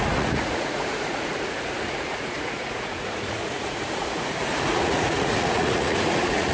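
Ocean surf breaking and foaming in over a rocky boulder shoreline, a steady rush of water that eases off and then swells again about four and a half seconds in as the next wave washes in.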